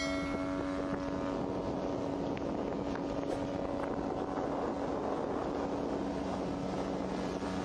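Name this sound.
ship horn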